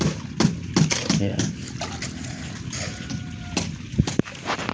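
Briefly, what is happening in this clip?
Steady outdoor background noise with scattered knocks and wet splashing from work in a muddy, water-filled foundation trench.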